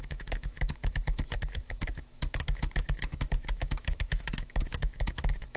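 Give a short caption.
Continuous typing on a GAS67 Whisper mechanical keyboard with Gazzew Bobagum silent switches and o-ringed PBT keycaps, dampened inside with cork, foam and an IXPE sheet.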